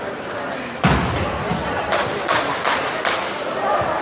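A heavy thud about a second in, then four sharp smacks about a third of a second apart, from a Brazilian jiu-jitsu match on foam mats. Voices echo through a large hall underneath.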